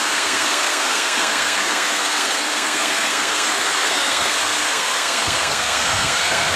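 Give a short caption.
Heavy torrential rain pouring down in a steady hiss, with runoff from a roof splashing onto the ground.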